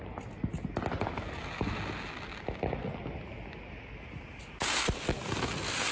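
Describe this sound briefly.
Consumer fireworks going off close by: a rapid string of crackling pops.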